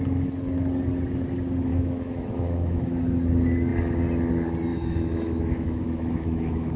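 An unseen engine droning steadily, its pitch drifting slowly.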